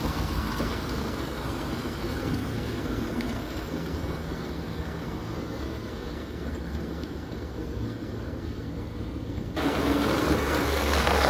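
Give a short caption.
JEP O gauge tinplate electric locomotive running on its track.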